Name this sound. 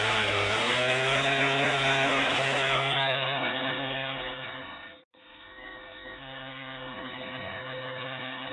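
model airplane engine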